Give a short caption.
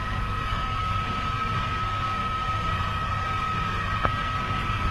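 Helicopter in flight heard from inside the cabin: a steady, dense low rumble of engine and rotor with a constant high-pitched whine on top.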